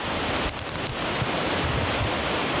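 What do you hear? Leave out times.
A river in flood, its muddy whitewater rushing and churning in a steady, even rush. Low gusts of wind buffet the microphone now and then.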